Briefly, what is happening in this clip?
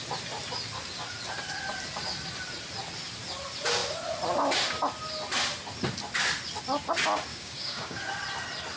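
Domestic hens clucking while they forage.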